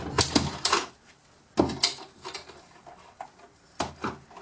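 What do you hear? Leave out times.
Hard plastic parts of a Bruder CAT D11 toy bulldozer clicking and rattling as the model is handled and taken apart by hand, in irregular clusters of sharp clicks.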